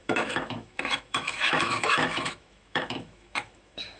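Flat metal spatula stirring thick, finished makhana kheer in a metal pan: several scraping strokes along the pan bottom in the first couple of seconds, then a few sharp taps of the spatula on the pan that die away near the end.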